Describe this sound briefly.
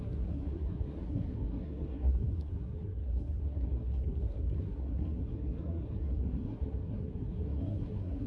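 Steady low rumble of a car driving on a snow-covered road, heard inside the cabin: engine and tyre noise.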